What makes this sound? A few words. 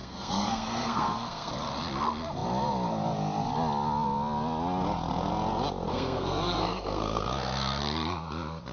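dirt bike engine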